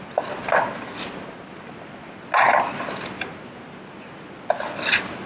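Dry leaves, twigs and bark rustling and clicking as a hand rummages in a round container and lays pieces down on a towel, in three short bursts, the loudest near the middle.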